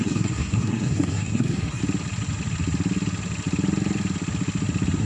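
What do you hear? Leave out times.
Small motorcycle engine running under load as the bike is ridden slowly through deep mud and standing water, its note rising and falling with the throttle.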